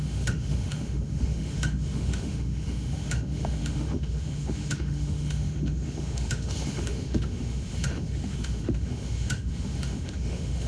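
Pedal-drive kayak under way: a low, steady rumble from the propeller drive and hull in the water, with sharp, irregular clicks about every half second.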